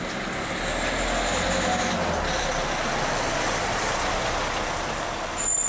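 Road traffic, a vehicle passing in the street: its engine and tyre noise swell up and die away. Near the end there is a short loud peak with a high thin squeal.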